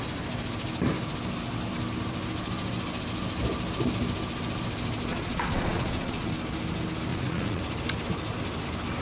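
Steady kitchen hiss over a low hum, with a metal spoon clinking against the cooking pot about a second in. Near the end come more clinks and short mouth sounds as the soup is tasted from the spoon.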